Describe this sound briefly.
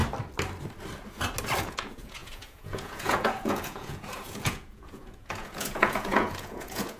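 Irregular knocks, scrapes and rustling from handling PC parts: a power supply's braided cables being slid through a steel computer case and its metal mounting plate being pushed into place against the case.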